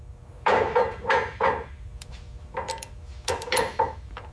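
Hand tools clanking and tapping on a steel rear axle and leaf-spring assembly. Two clusters of sharp metallic strikes, each ringing briefly.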